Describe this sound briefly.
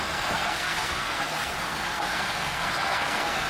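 Basil leaves deep-frying in hot oil in a wok, stirred with a wooden spatula: a steady sizzle.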